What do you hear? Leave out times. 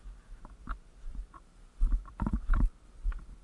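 Irregular footsteps, rustling and knocks of someone walking through long roadside grass onto gravel, with a low rumble of the body-worn camera being jostled.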